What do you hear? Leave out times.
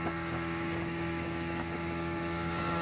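Small motorboat's engine running steadily at low speed.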